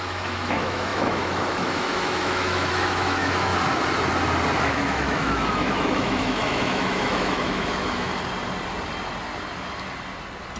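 DB Class 641 single-car diesel railcar passing close by, its diesel engine running along with the rumble of wheels on the rails. The engine hum drops in pitch about halfway through as it goes past, then the sound fades away.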